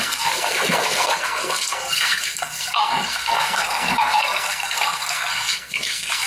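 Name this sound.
tap water, whistling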